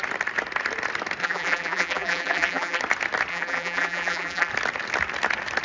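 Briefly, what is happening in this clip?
Audience applauding steadily: a dense, unbroken patter of many hands clapping.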